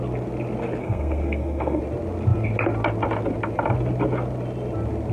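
Wet chewing and lip-smacking from someone eating crab meat, with a cluster of sharp clicks about two and a half seconds in as the crab shell is picked apart.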